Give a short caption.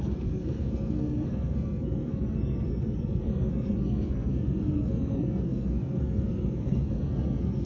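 Airliner cabin noise heard from a window seat on a low approach: a steady rumble of the engines and rushing air, with a faint steady hum.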